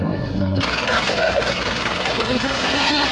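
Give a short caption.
Truck engines running, with people talking in the background.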